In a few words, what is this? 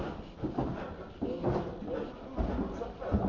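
footsteps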